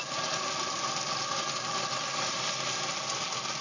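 Chicken wings sizzling in a hot carbon steel skillet set over a pellet grill's fire pot, with a steady hum from the grill's fan under the sizzle. Metal tongs click once against the skillet a fraction of a second in.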